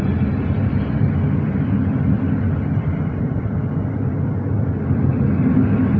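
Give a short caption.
Passenger train hauled by an electric locomotive rolling past a station platform.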